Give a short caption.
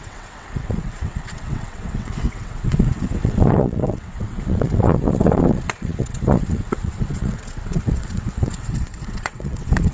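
Open fire burning in an earth pit, heard under heavy gusts of wind rumbling on the microphone, with a few sharp cracks from the fire.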